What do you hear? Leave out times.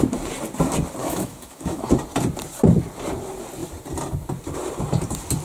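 Scattered knocks, clinks and scraping as bricks and grate pieces are set into a brick stove's firebox.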